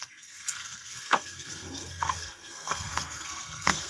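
Compressed air hissing at a GC Mag Magnum Gen2 PCP air rifle's air cylinder, with a few sharp metallic clicks as the rifle is handled.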